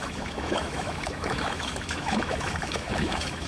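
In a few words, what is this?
wind and water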